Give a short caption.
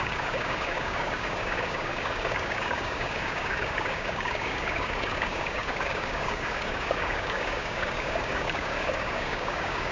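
Water from a garden fountain splashing and trickling steadily, an even rushing without pause.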